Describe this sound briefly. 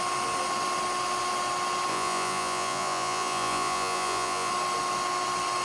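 Scarlett 180 W electric hand mixer running steadily at full speed with a high, even motor whine, its twin beaters whisking raw eggs in a plastic bowl and held clear of the bowl bottom.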